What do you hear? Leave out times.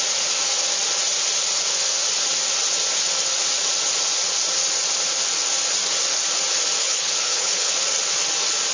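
Mitsubishi MH-50C horizontal machining center running with flood coolant spraying: a steady hiss under a steady whine of several tones.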